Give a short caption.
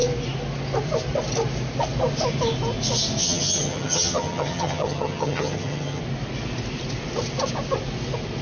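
Young roosters clucking in quick runs of short notes.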